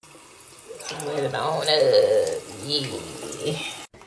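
Water running from a bathroom faucet into a sink and over a hand.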